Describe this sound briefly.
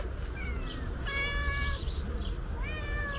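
Cat meowing.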